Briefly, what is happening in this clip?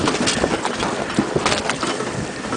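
Wind buffeting the microphone in irregular gusts over the rush and slap of water along a sailboat's hull as it sails through choppy sea.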